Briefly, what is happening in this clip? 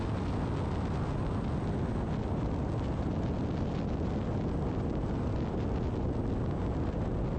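Steady wind noise on the microphone of a Kawasaki ZX-10R inline-four sportbike at high speed.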